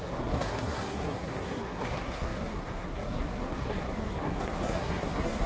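Small sea waves washing over and splashing against a flat rock ledge at the shoreline, with wind buffeting the microphone.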